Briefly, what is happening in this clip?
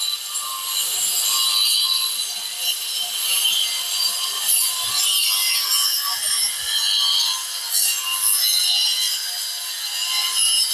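Boda brushless wall chaser cutting a groove into a wall, its motor and blades running under load with a steady high-pitched whine over a grinding hiss.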